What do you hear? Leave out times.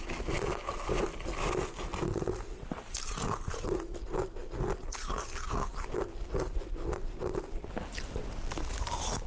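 Close-miked crunching and chewing of a mouthful of crunchy, grainy purple sweet food, with rapid, continuous crisp crunches.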